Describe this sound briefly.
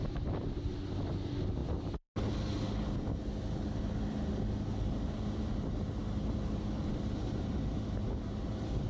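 Alson inflatable boat under way, its outboard motor running with a steady hum, mixed with wind buffeting the microphone and the rush of water.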